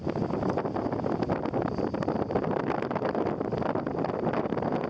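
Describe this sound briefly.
Wind buffeting the microphone over the steady running noise of a boat under way on the water.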